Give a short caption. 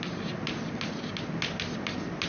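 Chalk tapping and scratching on a chalkboard as words are written: a dozen or so short, sharp clicks at irregular intervals. A steady low hum runs underneath.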